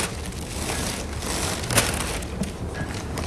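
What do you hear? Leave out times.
Brown wrapping paper rustling and crinkling in irregular crackles as a parcel is unwrapped by hand.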